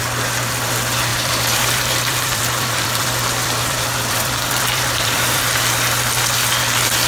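Ground turkey and green scallions sizzling in a frying pan while a wooden spoon stirs them: a steady hiss, with a steady low hum underneath and a few faint ticks.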